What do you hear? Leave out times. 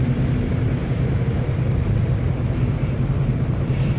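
Double-decker bus engines running as buses turn and pull away, over a steady hiss of heavy rain and tyres on wet tarmac.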